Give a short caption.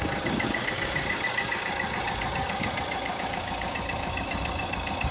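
Vauxhall Corsa van engine idling steadily, heard close up under the open bonnet.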